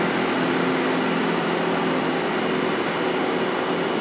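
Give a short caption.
Class 158 diesel multiple unit running along the platform tracks: a steady engine drone with rail noise, slowly fading as the train draws away.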